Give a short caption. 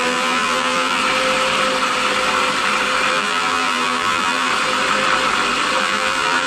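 Electric hand blender motor running on its chopper-bowl attachment, chopping parsley into pesto.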